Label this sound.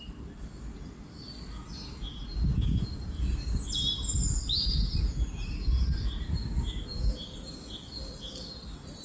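bird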